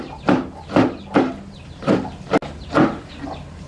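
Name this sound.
cleaver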